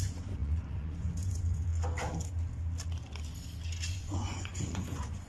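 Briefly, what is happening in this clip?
Footsteps rustling and snapping through brambles and ivy, with light metallic rattles from a wire-mesh fence, over a steady low rumble.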